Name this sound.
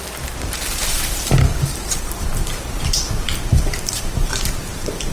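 food preparation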